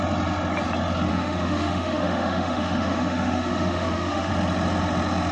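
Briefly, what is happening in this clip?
Sonalika DI-50 RX tractor's diesel engine running steadily under load while tilling a flooded, muddy field, growing gradually louder as it comes closer.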